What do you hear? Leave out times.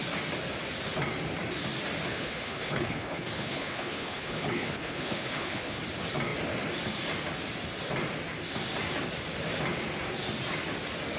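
Sejin Tech ST-8A1D rotary pouch packing machine with its multihead computer scale, running and filling pouches of puffed rice.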